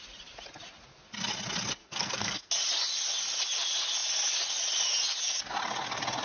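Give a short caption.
Abrasive sanding of a wooden knife handle.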